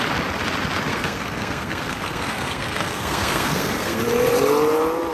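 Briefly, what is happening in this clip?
Sports car accelerating hard on the road.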